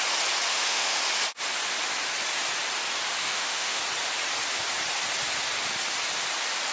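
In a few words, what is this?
waterfall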